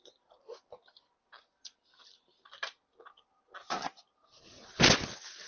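Small wet chewing clicks and lip smacks from eating soft stewed pork on the bone. About four and a half seconds in comes one loud nose blow into a paper towel, trailing off in a rustling hiss.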